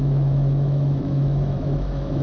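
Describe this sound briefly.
Rigid inflatable boat's engine running steadily at cruising speed as a constant low drone, with water rushing along the hull.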